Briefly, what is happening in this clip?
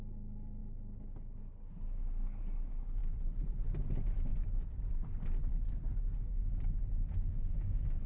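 Car interior with the passenger window partly down.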